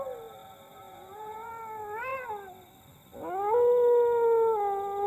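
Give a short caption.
Two long canine howls, each sliding slowly down in pitch.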